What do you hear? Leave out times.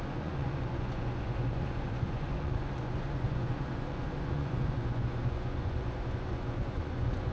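Semi truck's diesel engine running at low speed from inside the cab, a steady low rumble with tyre noise on wet pavement.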